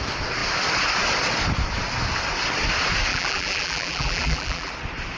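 Rain falling steadily, a dense hiss that swells about a second in, with wind buffeting the phone's microphone in low thumps.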